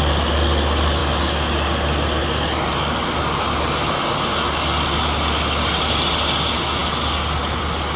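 Steady low rumble of diesel locomotive engines, easing slightly as the train moves away down the line.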